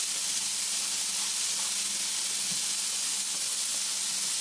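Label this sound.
frying pan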